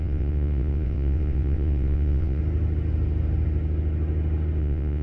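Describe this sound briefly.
A nearby engine running steadily, a deep low rumble with a steady hum.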